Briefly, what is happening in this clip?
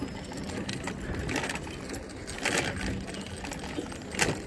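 A scooter rolling along a wooden pier deck, with irregular rattles and clicks from its front basket and frame as it crosses the planks.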